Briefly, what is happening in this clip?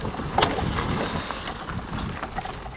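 Hardtail e-mountain bike rolling down a dry, leaf-covered dirt trail: tyre noise on dirt and leaves with wind rumbling on the microphone and small rattles from the bike.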